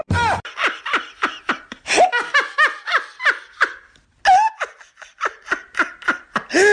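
A short, deep boom, then a long run of high-pitched laughing in quick separate bursts, a brief pause a little past the middle, and a drawn-out falling laugh near the end.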